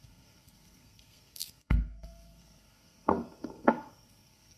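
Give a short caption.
Silicone spatula mashing and spreading blocks of cream cheese in a glass bowl: irregular soft scrapes and small taps against the glass.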